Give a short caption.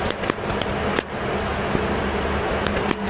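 Camera's shutter-speed and ISO dial wheels clicking from step to step: single clicks and quick runs of two to five, over a steady low hum.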